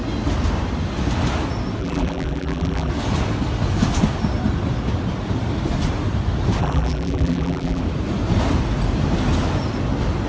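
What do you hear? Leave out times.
Freight train of autorack cars rolling past close by: a steady rumble of steel wheels on rail, with repeated clacks from the wheels at uneven intervals.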